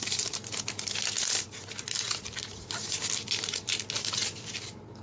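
Foil trading-card booster pack being torn open and crinkled as the cards are slid out. The crinkling is loudest about a second in and dies down near the end.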